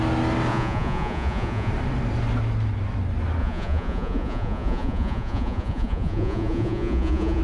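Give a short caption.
A Porsche 924's four-cylinder engine, heard from inside the cabin, revving up and easing off over and over as the car is driven hard around a gravel rallycross course.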